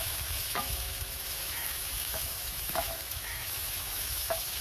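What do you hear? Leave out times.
Chopped onions sizzling in hot oil on a large flat tawa over a medium fire, stirred with a wooden spatula. The spatula knocks on the griddle again and again, some knocks leaving a brief ring.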